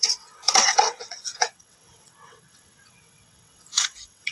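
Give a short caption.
Metal spoon scraping and tapping against a plastic tea strainer as blended cucumber pulp is pressed through it to strain out the juice.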